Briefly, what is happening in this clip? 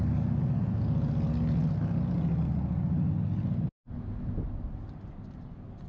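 Motor vehicle engines running close by on a town street, loud and steady, with pitch that wavers up and down.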